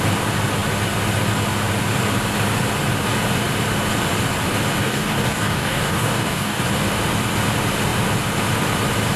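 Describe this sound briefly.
Pilatus PC-6 Porter's turboprop engine and propeller heard from inside the cabin: a steady, unchanging drone with a low hum, as the aircraft descends towards the landing strip.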